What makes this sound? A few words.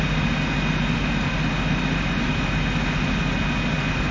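tractor engine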